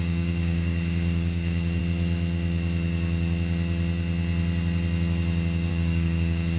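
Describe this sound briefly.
Multirotor drone's motors and propellers whining steadily in flight.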